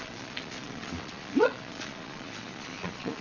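A few short, quick, rising squeaks from a young animal near the end, after a woman calls a rising "whoop".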